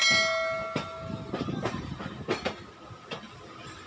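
Train horn sounds once right at the start, a loud pitched tone held for about a second. The rest is a train's wheels clacking in irregular knocks as it runs over rail joints and points in a yard.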